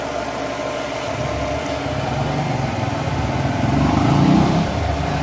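A motor vehicle's engine going past, growing louder to a peak about four and a half seconds in and then easing off, over a steady hum.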